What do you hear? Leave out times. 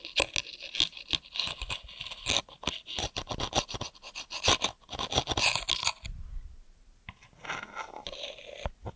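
A metal ear pick scraping and poking inside the microphone capsule of a Zoom handheld recorder, making close, crackly scratches and quick clicks in uneven runs.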